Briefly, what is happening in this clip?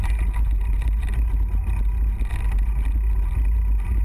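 Loud, steady wind rumble on an action camera's microphone while riding a mountain bike fast down a dirt singletrack, with tyre and trail noise mixed in.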